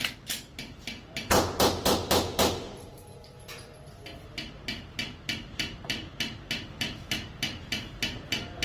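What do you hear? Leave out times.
Customised Glock 34 pistol fired in three rapid bursts of several shots each, with quieter sharp cracks at a steady pace between the bursts.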